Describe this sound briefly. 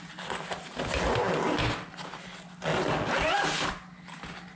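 Zipper on a fabric packing bag being drawn along in a couple of short runs, with light knocks and rustles as the bag is handled.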